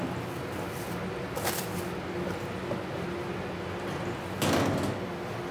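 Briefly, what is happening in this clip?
Commercial kitchen noise: a steady hum under the range hood, with a few knocks and clatters of things being handled at a counter.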